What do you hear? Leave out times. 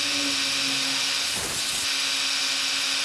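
Milling machine spindle with an end mill cutting aluminium dry: a loud, steady whine with high chip hiss.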